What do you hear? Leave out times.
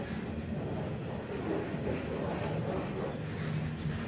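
A freight train of covered hopper wagons rolling steadily past at close range. The wheels rumble on the rails, with scattered sharp clicks as they cross rail joints.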